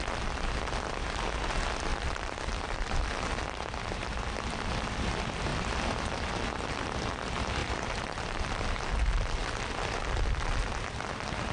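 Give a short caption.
Heavy rain falling steadily, a dense even hiss of drops on hard surfaces.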